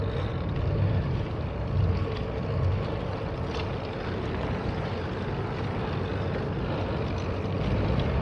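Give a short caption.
Steady rumble and wind noise while riding a bicycle, with no single sound standing out.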